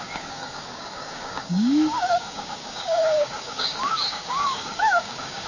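Three-week-old Beauceron puppies giving short, high whimpers and squeaks, about half a dozen scattered through the second half, each sliding up and down in pitch.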